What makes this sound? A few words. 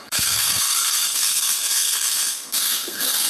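cutting torch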